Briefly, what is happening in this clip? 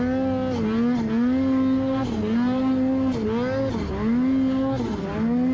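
Ski-Doo turbo snowmobile engine running hard through deep powder, its note held high and repeatedly dipping and climbing back as the throttle is feathered.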